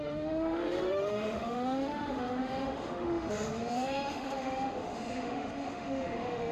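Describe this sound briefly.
Formula 1 cars lapping the circuit, one after another, their engine notes rising and falling over and over as they brake, shift and accelerate through the corners, often several at once.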